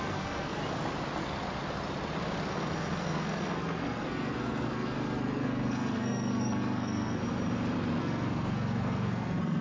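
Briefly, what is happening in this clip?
Road traffic: cars and trucks accelerating away one after another, their engine notes rising in pitch as they pass.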